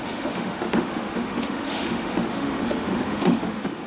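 Steady background noise with a few sharp knocks and clicks, one about a second in and a louder one near the end.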